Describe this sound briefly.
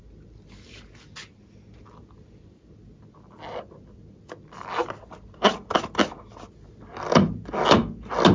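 A filled rubber balloon being handled and squeezed in the hands.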